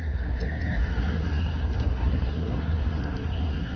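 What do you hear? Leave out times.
Tokaido Shinkansen train running at speed, heard inside the passenger car: a steady low rumble.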